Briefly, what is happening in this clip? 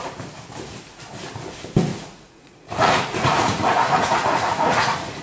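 A small terrier digging and chewing at a fabric-covered dog bed: scratchy scrabbling and rustling of the cloth.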